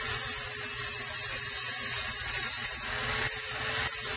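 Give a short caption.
Electric angle grinder with an abrasive disc grinding down a green cedar branch: a steady high whine over loud grinding noise, the pitch wavering as the disc is pressed into the wood.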